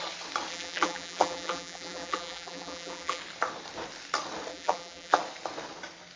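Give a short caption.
Chopped onions and shallots frying with whole spices in oil in a wok, sizzling while a metal ladle stirs them.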